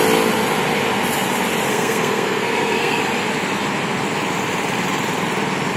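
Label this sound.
motorcycle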